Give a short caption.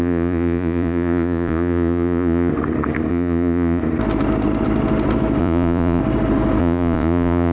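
Motorcycle engine running at low speed under a rush of wind on a helmet-mounted camera.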